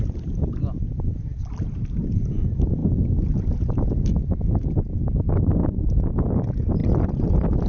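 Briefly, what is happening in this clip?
Wind buffeting the microphone with a steady low rumble, over water sloshing and swirling as hands dig through the sandy bottom of shallow water for clams.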